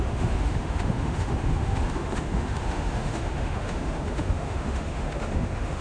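Water splashing and churning from several swimmers swimming freestyle side by side, their kicks and arm strokes throwing up spray. A steady low rumble sits underneath.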